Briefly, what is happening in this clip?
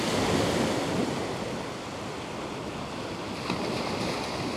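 Small Gulf of Mexico waves breaking and washing up the sand.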